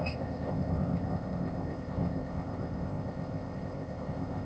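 Propane turkey-fryer burner running under a pot of canning water: a steady low rush with no breaks.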